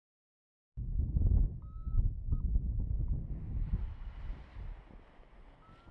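Wind buffeting the camera microphone, cutting in suddenly about a second in as a loud, gusty low rumble that eases toward the end, when a thinner hiss takes over. A couple of short high beeps sound around two seconds in.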